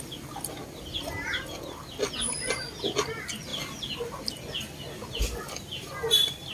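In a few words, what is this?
rooster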